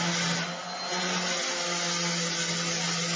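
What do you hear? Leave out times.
Electric random orbital sander running with its disc pressed against a metal car grille: a steady motor hum under a dense sanding hiss.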